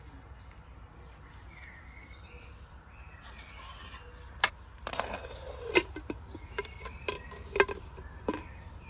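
Sharp metal clinks and a short clatter of a cooking pot and utensils being handled on a metal grill stand over a wood fire, starting a little past halfway, over a steady low outdoor background.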